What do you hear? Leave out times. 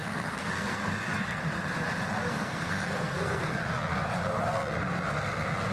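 A pack of motocross bikes at a race start, many engines revving and accelerating together in a loud, steady din.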